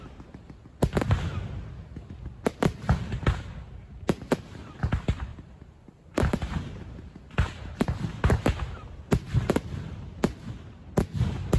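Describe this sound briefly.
Fireworks going off: separate loud bangs at irregular intervals, each trailing off in a rumble.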